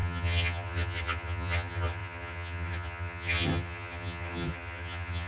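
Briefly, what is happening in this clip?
Packaging being handled during an unboxing.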